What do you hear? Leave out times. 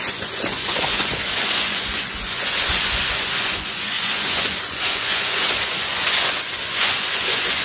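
Bundles of dry, cut rice straw rustling and crackling irregularly as they are grabbed and gathered, with steps through the stubble.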